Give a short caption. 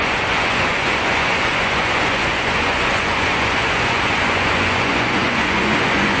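Heavy rain pouring down onto a flooded road, a loud steady hiss.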